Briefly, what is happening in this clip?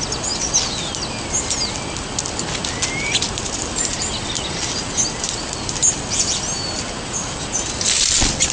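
Small ground-feeding birds such as sparrows chirping and calling in short, scattered notes over a steady outdoor hiss, with brief wing flutters as birds fly in and out.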